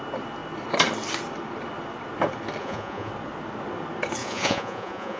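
A metal spoon knocking and scraping against the pot and pan about five times as boiled rice is tipped into milk-and-sugar syrup, over a steady hiss of the syrup boiling.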